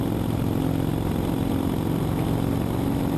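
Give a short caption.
Yamaha XV1600 Wild Star V-twin cruiser running steadily at road speed, its engine note under a heavy rush of wind on the microphone.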